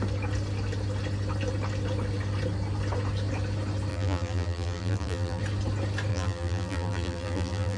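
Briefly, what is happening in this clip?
Aquarium water bubbling and trickling steadily over a constant low hum from the tank's pump.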